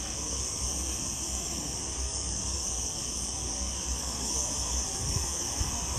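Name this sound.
insects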